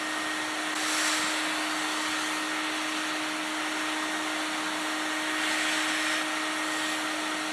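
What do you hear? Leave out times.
A 1970s–80s Electrolux Ultralux canister vacuum cleaner runs steadily with a constant motor whine while its hose attachment is in use.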